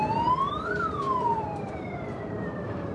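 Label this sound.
siren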